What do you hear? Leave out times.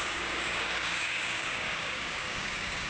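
Street traffic: motorcycles, scooters and cars passing one after another.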